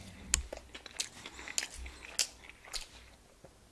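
A person chewing a mouthful of Burger King double cheeseburger close to the microphone, with sharp wet mouth clicks roughly twice a second.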